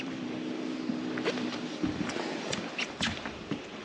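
Scattered light clicks and knocks of someone moving about on a fibreglass deck boat, the loudest about three seconds in, over a faint steady hum during the first two seconds.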